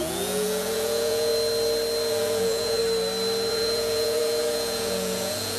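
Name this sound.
vacuum cleaner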